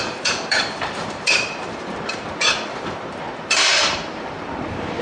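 A metal spatula scraping and clinking against a metal kadhai, about five sharp clinks with a short ring, as garlic and green chillies are stirred dry, without oil. About four seconds in comes a short, loud rush of hissing noise.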